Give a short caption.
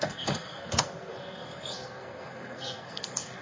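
Computer keyboard keystrokes and mouse clicks.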